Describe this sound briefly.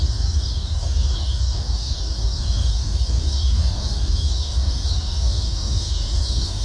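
Steady outdoor ambience: a continuous high insect chorus over a low, unsteady rumble of wind on the microphone.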